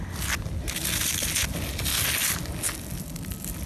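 Several short, irregular scratchy rustling noises, close to the microphone.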